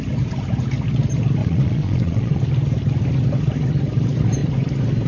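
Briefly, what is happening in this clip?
Steady rushing of muddy floodwater flowing along an irrigation channel.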